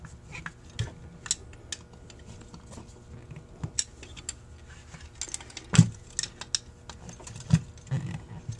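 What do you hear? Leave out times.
Small metal clicks, taps and light clatter of Holley 2280 carburetor parts being handled and fitted together by hand, coming irregularly.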